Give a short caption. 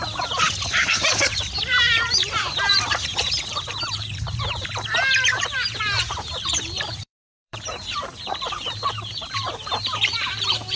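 A flock of chickens, a rooster, hens and chicks, clucking and peeping as they feed, with many short high chirps throughout.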